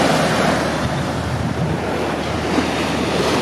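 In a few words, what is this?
ocean waves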